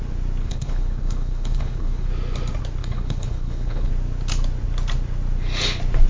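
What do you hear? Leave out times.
Scattered clicks of a computer keyboard and mouse at irregular intervals over a steady low hum.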